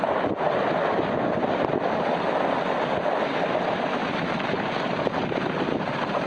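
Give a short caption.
Steady rushing noise of wind on the microphone mixed with the dog sled's runners scraping over icy river trail as the dog team pulls at a run.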